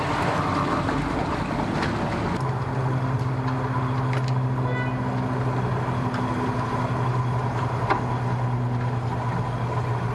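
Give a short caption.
Steady engine hum.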